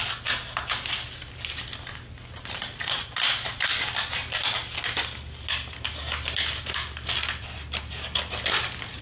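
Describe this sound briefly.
Scissors cutting through heat transfer vinyl and cardstock: irregular snips mixed with crinkling and peeling of the vinyl sheet, with a few sharper snaps among them.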